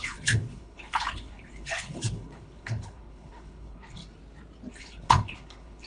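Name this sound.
washing food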